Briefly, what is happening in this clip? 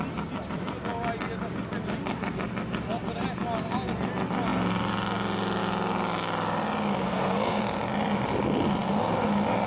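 Diesel engine of the Renault pulling truck running at full throttle through a long, steady pull of the sled.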